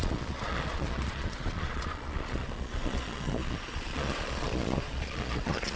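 Wind buffeting the microphone during a mountain-bike ride, a steady low rumble with a few short knocks and rattles.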